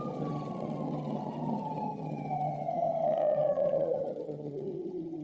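3D-printed brushless DC motor with a Halbach-array outer rotor, driven by an ESC, whining as it slows down. The whine falls steadily from a high pitch to a low drone, loudest around the middle, over a steady low hum.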